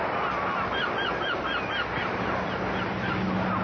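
Birds calling: a string of short, quick calls, thinning out after about two seconds, over a steady hiss.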